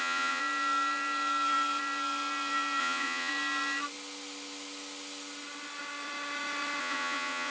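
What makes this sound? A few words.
router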